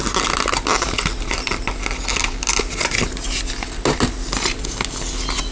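Paper and cardboard packaging rustling and crinkling in the hands as a folded paper user manual is taken out of the box, with light clicks and one sharper tap about four seconds in.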